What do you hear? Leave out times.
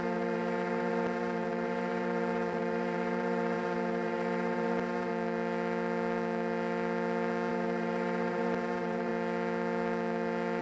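Foghorn blowing one long, unbroken low blast that holds the same pitch and level without a break.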